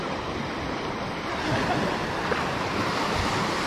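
Small shore-break waves breaking and washing up a sandy beach, a steady rushing of surf that swells louder about one and a half seconds in as a wave runs up the sand.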